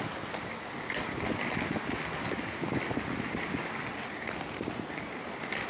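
Steady outdoor city-street noise with irregular knocks and clicks from a phone being handled and carried along a sidewalk.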